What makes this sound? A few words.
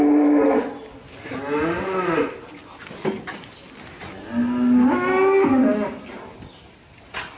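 cow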